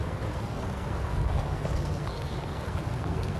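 Rain falling steadily, with scattered single drops ticking close by.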